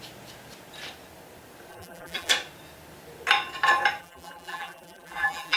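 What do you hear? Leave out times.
Metal hand tools clinking and clanking against each other and the front axle hardware.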